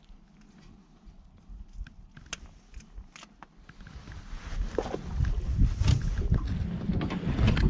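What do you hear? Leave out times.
A fishing net tangled with branches being hauled out of the river over the side of a metal boat: water splashing and dripping, with knocks and scrapes of net and wood against the hull.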